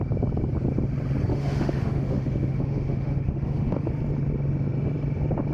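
Motorcycle engine running steadily while riding, with wind rushing over the microphone. About one and a half seconds in, a brief swell of noise as an oncoming motorcycle passes.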